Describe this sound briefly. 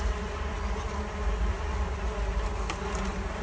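Many male mason bees buzzing as they fly back and forth around a bee hotel, a steady overlapping hum of wingbeats with a low rumble underneath. The males are swarming at the nest-tube entrances, shoving rivals aside while they wait for the females to emerge.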